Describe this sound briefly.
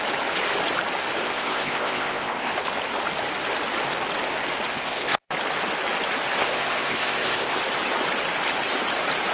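Shallow mountain creek rushing over rocks.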